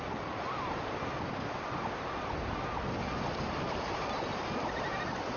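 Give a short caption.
Steady rush of wind on the microphone, with a dense run of short, repeated rising-and-falling chirping calls over it.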